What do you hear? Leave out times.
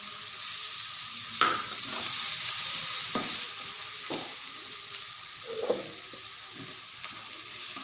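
Chopped onions sizzling as they fry in hot oil, a steady hiss.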